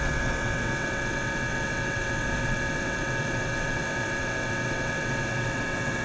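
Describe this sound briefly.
A small DC-motor gear pump circulating water, running together with an ultrasonic cleaner: a steady, even whirring whine with several held high tones.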